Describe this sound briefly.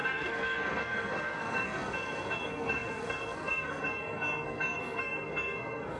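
Railroad grade-crossing warning bell ringing steadily as the crossing gates lower, over a continuous rushing noise.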